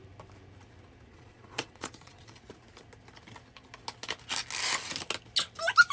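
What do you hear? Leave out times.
Unboxing by hand: scissors snip at a cardboard box with a few light clicks.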